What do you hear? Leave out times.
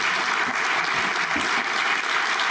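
Theatre audience applauding, steady and sustained.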